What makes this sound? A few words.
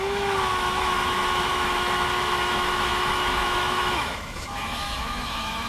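RC excavator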